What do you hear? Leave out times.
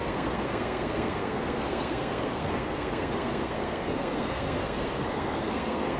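Rushing water of a fast-moving river current, a steady, even wash of noise.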